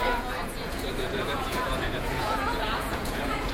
Walked through the underpass from the station platform to the station exit, Binaural recordings, Zoom H4n+ Soundman OKM II
Hualien County, Taiwan, 5 November 2013, 11:15